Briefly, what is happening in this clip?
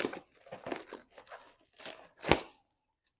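Cardboard blaster box being opened and a foil trading-card pack being torn open, heard as separate bursts of tearing and crinkling with a few sharp clicks.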